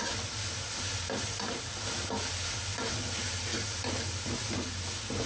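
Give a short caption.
Minced pork sizzling in a hot wok while a metal spatula stirs and scrapes it, with frequent sharp clicks of the spatula against the wok over a steady sizzle.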